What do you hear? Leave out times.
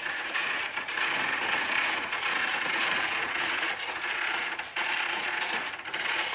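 Steel chain of a chain hoist clinking and rattling in quick, irregular clicks as it is worked to lift the car's engine.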